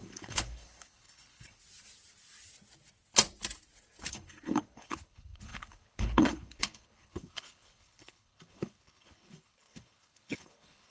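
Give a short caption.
Wet sponge rubbing and squeaking over a Citroën 2CV's painted body panels and chrome hubcap, in short irregular scrubs with knocks between them.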